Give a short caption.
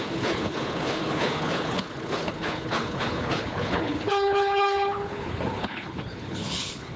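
Steam-hauled train passing slowly.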